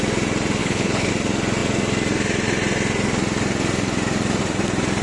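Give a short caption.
Ride-on lawn tractor mower's 12.5 hp engine running steadily under load while mowing grass.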